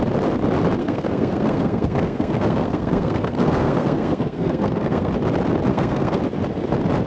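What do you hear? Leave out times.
Steady wind noise on the microphone at an open window of a moving passenger train, over the carriage's continuous rolling noise on the track.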